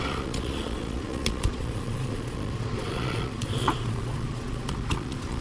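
Gray plastic McFarlane Ymgarl Genestealer action figure being posed by hand: a few light, scattered clicks of its plastic joints and limbs over faint handling noise.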